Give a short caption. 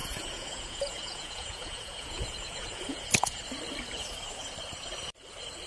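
Steady high-pitched insect chorus.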